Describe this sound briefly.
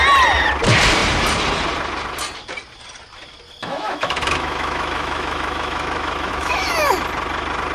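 A vehicle engine running steadily.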